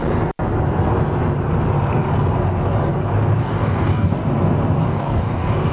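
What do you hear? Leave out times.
The Mirage volcano attraction erupting: a loud, steady rumble of its gas fire jets and amplified show soundtrack.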